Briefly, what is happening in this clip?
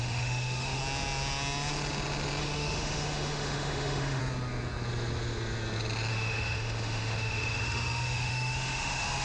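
High-performance 100cc two-stroke racing kart engine at full throttle on a lap.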